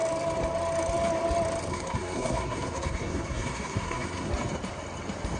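Street noise heard from a moving pedicab in city traffic: a steady rumble with small knocks, plus a steady high squeal that fades out about two and a half seconds in.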